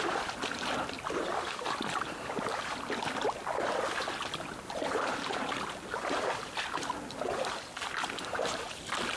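Footsteps wading through shallow stream water: a run of irregular splashes and sloshes.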